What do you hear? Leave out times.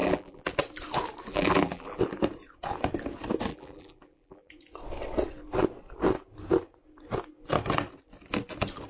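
Ice being crunched between the teeth in quick, irregular bites, and a metal spoon scraping and digging into a plastic tub of frozen ice.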